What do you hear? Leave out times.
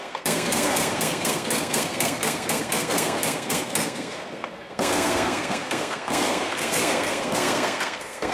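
Gunfire in an urban firefight: repeated rifle shots and bursts of automatic fire.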